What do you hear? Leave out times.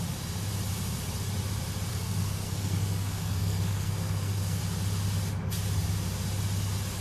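Air-fed automotive spray gun hissing steadily as it lays metallic paint onto a car body.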